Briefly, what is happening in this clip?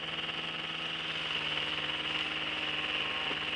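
Predator tracked stump grinder's petrol engine running steadily under load while its toothed cutting wheel grinds out a stump and roots in the soil, with a constant high hiss from the cutting. The engine note dips briefly late on.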